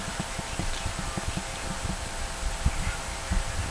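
Handling noise as cloth bloomers are pulled on over a silicone doll's legs: fabric rustling with many soft, irregular low bumps.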